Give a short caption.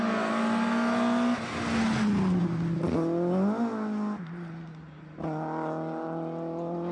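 Rally car engines revving hard one after another, each climbing in pitch through a gear and dropping sharply at the shift, held at high revs as the cars accelerate past close by.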